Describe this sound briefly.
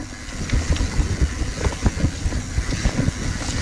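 Wind buffeting the microphone of a mountain bike's point-of-view camera at speed, over the rumble of tyres on a rough dirt track. Occasional sharp clatters come from the bike jolting over bumps.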